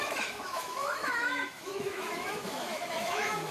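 Children's voices, high-pitched calls and chatter, at a swimming pool, with water sloshing as the children move about.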